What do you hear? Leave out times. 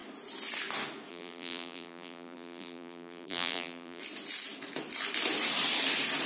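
Wrapping on a rolled-up mattress rustling and crinkling in irregular bursts as hands press and handle it.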